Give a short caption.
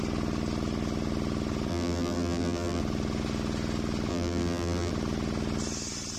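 Single-cylinder diesel engine driving a circular sawmill blade, running steadily.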